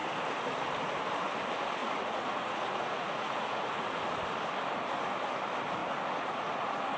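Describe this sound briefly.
Shallow rocky stream rushing over stones and small cascades: a steady, even rush of water.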